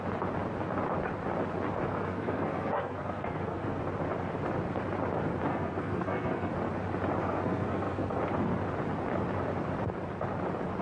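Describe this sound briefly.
Electric arc crackling and buzzing over a steady electrical hum, with sharp snaps now and then.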